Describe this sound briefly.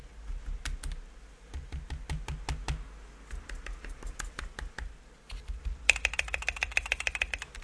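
Typing on an EPOMAKER GK108s hot-swap mechanical keyboard: quick runs of key clicks.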